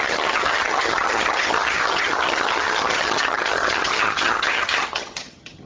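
Audience applauding: a dense patter of many hands clapping that thins into a few separate claps and stops just before the end.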